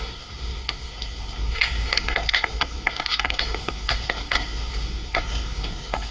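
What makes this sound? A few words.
cat claws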